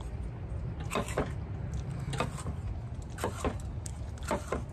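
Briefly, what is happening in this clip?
Chef's knife cutting a vegetable on a wooden cutting board: a series of sharp knocks as the blade meets the board, irregularly spaced and some in quick pairs, over a steady low hum.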